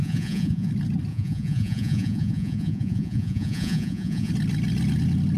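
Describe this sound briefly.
1951 Dodge Coronet rat rod's engine running loud and being revved up and down again and again as the car comes off a trailer.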